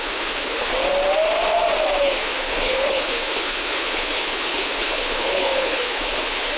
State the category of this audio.
Soundscapes > Nature